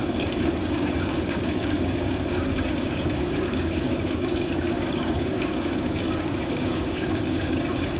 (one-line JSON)
{"title": "R. Cerca, Almada, Portugal - Fonte", "date": "2018-04-04 15:20:00", "description": "Água a cair da fonte da Casa da Cerca", "latitude": "38.68", "longitude": "-9.16", "altitude": "48", "timezone": "Europe/Lisbon"}